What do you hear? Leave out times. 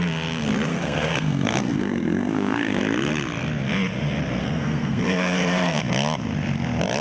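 Racing quad (ATV) engines revving hard, their pitch rising and falling again and again as the quads accelerate, shift and go over jumps, often with more than one engine running at once.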